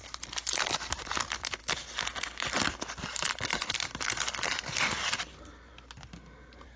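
Waxed-paper wrapper of a 1982 Donruss baseball card pack being torn open and crinkled by hand, a dense crackling that stops about three-quarters of the way through.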